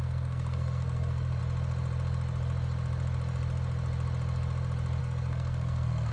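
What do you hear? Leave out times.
Link-Belt LS-78 crawler crane's engine running steadily.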